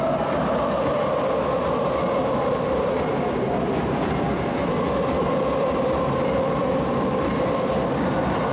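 Large stadium crowd making a steady, loud roar with no single voice standing out.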